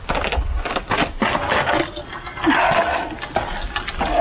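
A wooden wall frame of nailed timber is heaved upright, with a run of sharp wooden knocks and clatters and a short scrape about halfway through.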